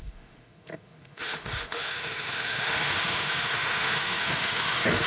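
A power drill/driver runs steadily for about three seconds with a faint whine, driving a small screw into the center of a fabric panel insert. A few short handling clicks come before it starts.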